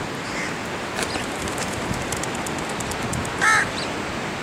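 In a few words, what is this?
crow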